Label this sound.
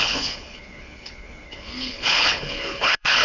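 balloon inflating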